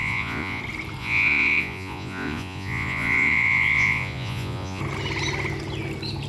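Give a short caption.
A chorus of frogs calling.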